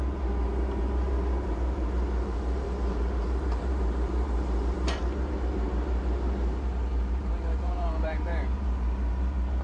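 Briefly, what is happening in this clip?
Excavator digging a trench, heard from inside the cab: the diesel engine runs with a steady low drone under load, a higher whine comes and goes as the hydraulics work the boom and bucket, and a few sharp knocks sound as the bucket strikes gravel and soil.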